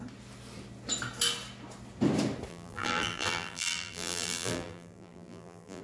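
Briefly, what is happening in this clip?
Irregular metal clanks and clatter of a hydraulic floor jack being worked and steel jack stands being set under a side-by-side's front suspension arm, in clusters of sharp knocks.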